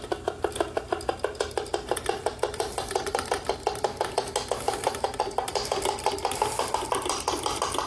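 Wine thief pumped up and down in the neck of a glass carboy of beer to draw a sample: rapid, rhythmic hollow knocking, about four a second, each knock with a short ringing tone.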